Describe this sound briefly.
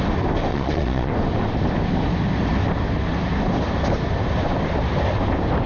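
Passenger coach of the Aravali Express running at speed on the track: a steady low rumble of wheels on rails, with occasional clicks over the rail joints.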